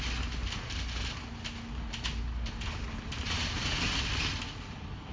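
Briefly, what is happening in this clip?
Bus riding on the road: a low engine drone that rises and falls in steps.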